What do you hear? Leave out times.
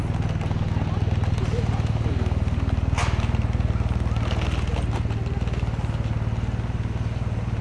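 Road vehicle engine on a city street.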